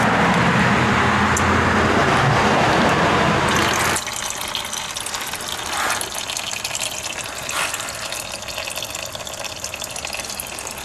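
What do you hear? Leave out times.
Used engine oil pouring and splashing into a drain pan during an oil change, with the stream swelling and easing.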